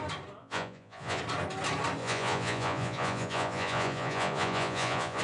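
A rapid, even mechanical clatter, several strokes a second, starting about a second in and running on steadily.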